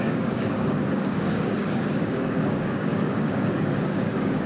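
Steady low hum and rush of a ship's machinery running, with a short knock near the end.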